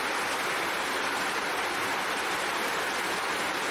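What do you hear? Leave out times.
Steady rain: an even hiss without pauses or separate drops standing out.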